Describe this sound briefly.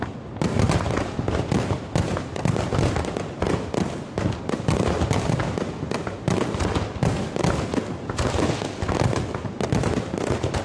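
Aerial fireworks display.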